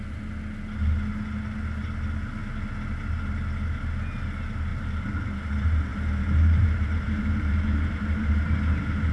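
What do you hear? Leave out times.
Volvo FH16 truck's straight-six diesel engine running steadily, a deep low drone heard close up from the trailer.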